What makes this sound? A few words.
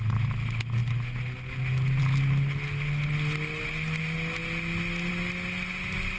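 car engine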